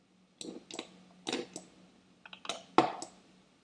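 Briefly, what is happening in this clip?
Computer mouse and keyboard clicking, about a dozen short clicks in irregular clusters, over a faint steady low hum.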